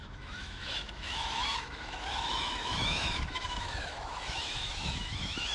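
Electric brushless 1/10 RC car driving, its motor whine rising and falling several times as it accelerates and slows.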